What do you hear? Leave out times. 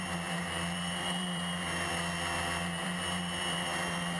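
Electric motors and propellers of a Rotor Concept HPQ1 quadcopter, heard close up from its own onboard camera: a steady buzzing hum with a higher whine above it, wavering slightly with throttle.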